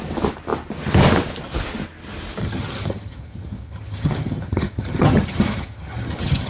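Handling sounds: several knocks and thunks with some rustling in between, the loudest knock about a second in and another a little after five seconds.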